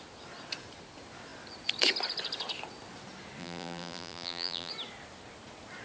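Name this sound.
dog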